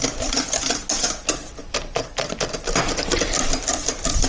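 Wire whisk beating thick chocolate cake batter in a stainless steel bowl: a fast, uneven run of clicks and scrapes as the wires strike the metal. This is the stage where starch and cocoa powder are worked into a smooth batter.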